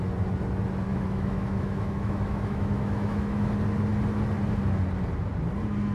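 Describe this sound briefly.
Mazda MX-5 Mk1 race car's four-cylinder engine heard from inside the cockpit, pulling hard at high revs.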